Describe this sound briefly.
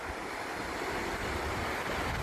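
Small waves washing onto a sandy beach.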